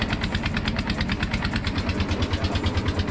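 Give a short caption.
Small inboard engine of a fishing raft running steadily under way, a loud, rapid, even beat that holds the same pace throughout.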